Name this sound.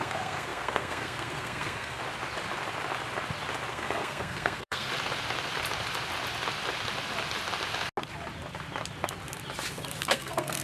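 grilling meat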